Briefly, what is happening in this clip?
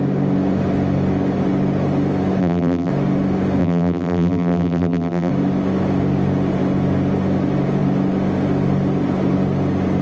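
Twin engines and propellers of a Cessna 421 (geared, turbocharged six-cylinder Continentals) heard from inside the cabin in flight.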